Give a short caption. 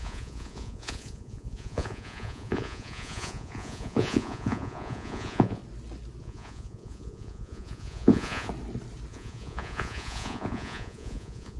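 A soapy sponge being squeezed and kneaded in a thick, fluffy dish-soap foam paste: wet squelching and crackling lather, with irregular sharper squishes and pops.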